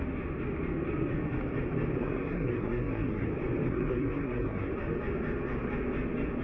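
A forge running with a steady, low roar.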